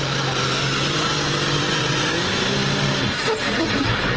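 Limited prostock pulling tractor's turbocharged diesel engine running flat out under load as it drags a weight-transfer sled, a loud steady drone. Near the end a high whine slides down in pitch.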